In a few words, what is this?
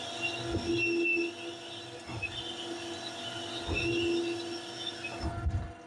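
cylinder hone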